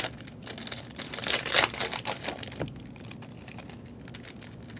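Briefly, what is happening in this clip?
Foil wrappers of 2023 Donruss Elite football card packs being torn open and crinkled by hand, in repeated short crackling bursts.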